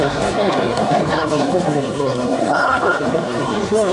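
Many overlapping voices of spectators and coaches talking and calling out in a sports hall. One high voice shouts out briefly about three seconds in.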